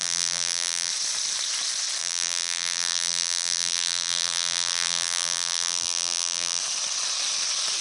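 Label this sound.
frying fish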